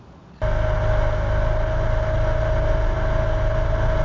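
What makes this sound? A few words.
outboard motor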